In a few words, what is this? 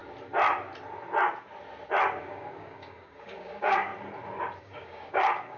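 dog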